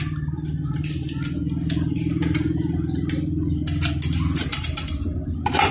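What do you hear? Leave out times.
Small metal clicks, taps and scrapes as a roller bearing and a knife blade are worked against the metal side frame of a DNP DS-RX1 dye-sublimation printer to seat the roller end in its hole.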